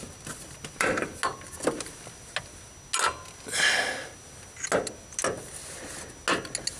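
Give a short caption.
Hand tools clinking and clicking on metal as a spark plug is run into the cylinder head of a Ford 300 straight-six and tightened: scattered sharp clicks and short rattles.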